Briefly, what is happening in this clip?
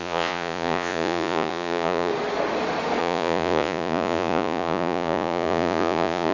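New York City subway train pulling out of the station. Its traction motors give a whine that rises in pitch as the train speeds up, and the wheels click over the rail joints.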